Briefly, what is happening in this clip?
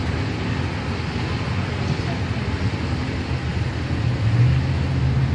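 Steady vehicle running noise: a low engine hum under even road noise, as from a car driving slowly along a street.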